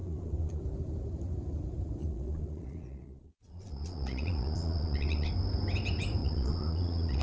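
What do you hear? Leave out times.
Ruby-crowned kinglet calling: several short clusters of quick, dry chattering notes, over a steady high insect trill, with a low background rumble underneath.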